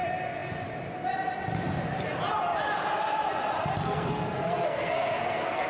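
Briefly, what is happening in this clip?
Futsal ball being kicked and bouncing on a wooden indoor court, with players calling out, all echoing in a large sports hall.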